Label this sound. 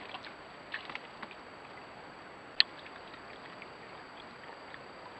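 background noise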